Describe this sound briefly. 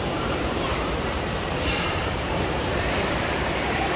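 Indistinct chatter of many visitors in a busy exhibit hall over a steady rushing background noise.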